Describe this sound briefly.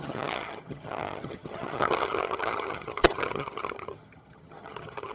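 Paintball markers firing during a point, with paintballs smacking around an inflatable bunker and handling and wind noise on the head-mounted camera.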